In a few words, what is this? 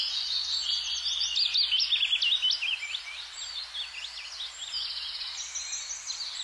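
frying pan sizzle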